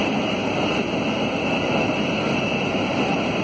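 Steady jet-airliner noise heard from inside the cabin: an even rush of engine and air noise with a constant high whine over it.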